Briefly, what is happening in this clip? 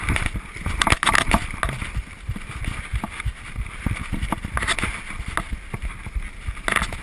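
Gary Fisher HiFi Pro Carbon full-suspension mountain bike rolling fast down a dirt singletrack: steady tyre and trail noise with a low rumble.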